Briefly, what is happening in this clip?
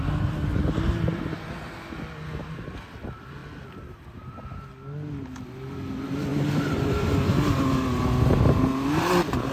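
Can-Am Maverick side-by-side engine revving up and down as it slides around in circles on snow.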